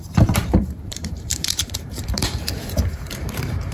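Small plastic LEGO pieces being handled and pressed onto a build, giving scattered short clicks and light rustling, the sharpest click about two and a half seconds in.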